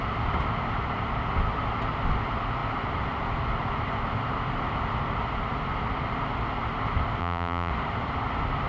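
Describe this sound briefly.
Steady hum of passing road traffic and idling vehicles, with a few brief louder bumps.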